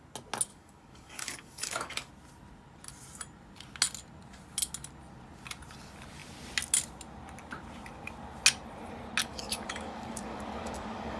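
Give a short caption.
Small metal parts of an Ambassadeur 5500C baitcasting reel clicking and clinking as the reel is taken apart by hand and the pieces are set into metal parts dishes.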